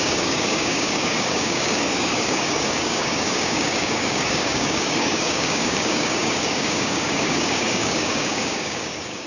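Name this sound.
river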